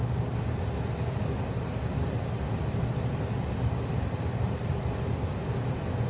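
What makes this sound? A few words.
rumble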